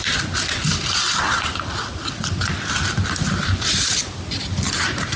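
Paper being folded in half and creased by hand on a wooden table: faint crinkling and rustling with scattered small crackles.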